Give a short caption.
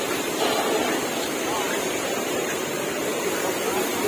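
Steady din of a large railway workshop, with indistinct voices of workers talking in the background.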